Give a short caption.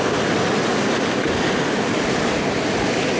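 Steady rushing noise of wind and lake water.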